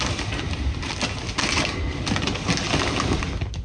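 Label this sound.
handling noise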